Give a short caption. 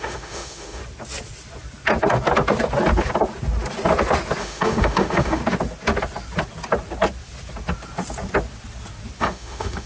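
Hands handling electrical wires and small connectors: scattered clicks, taps and rustling.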